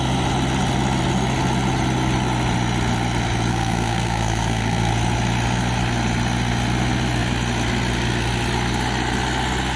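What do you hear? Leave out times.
Swaraj 843 XM tractor's three-cylinder diesel engine running steadily under load as it hauls a loaded trailer through shallow water, with water splashing around the wheels.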